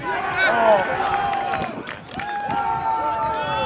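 Several people shouting and cheering, with no clear words, ending in one long drawn-out yell held for over a second.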